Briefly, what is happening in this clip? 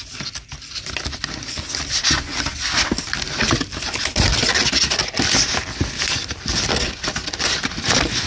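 Paper instruction booklets and a cardboard phone box being handled as the papers are slid back in.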